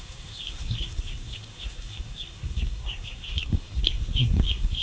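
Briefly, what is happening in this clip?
A brood of ducklings peeping without pause, a rapid stream of short, high, falling peeps.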